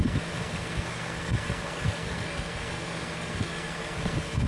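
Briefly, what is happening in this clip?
A vehicle engine idles with a steady hum. Irregular gusts of wind buffet the microphone with low rumbles.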